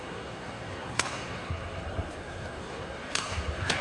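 Badminton racket striking the shuttlecock: one sharp hit on the serve about a second in, then quicker hits near the end as the rally gets going. Low thuds of the players' footwork on the court sit underneath.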